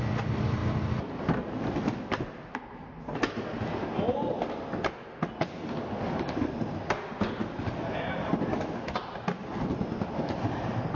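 Skateboard riding a wooden bowl: wheels rolling with a steady noise, broken by many sharp clacks of the board and trucks hitting the wood and coping.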